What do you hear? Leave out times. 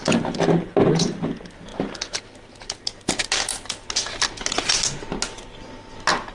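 Hands working an SJCAM SJ4000's clear plastic waterproof housing and its packaging. There is irregular rustling and crinkling, with a few sharp plastic clicks as the housing is unlatched and the camera is taken out.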